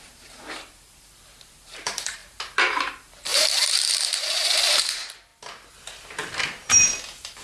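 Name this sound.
impact driver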